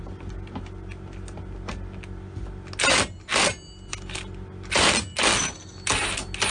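Milwaukee Fuel cordless impact tool hammering in short bursts on the clutch of a Stihl MS170 chainsaw: four quick bursts about two and a half seconds in, then a longer run near the end. The clutch is being undone, and it unscrews clockwise.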